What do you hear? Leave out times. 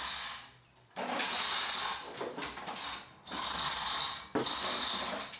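Hand-operated chain block hoist being worked.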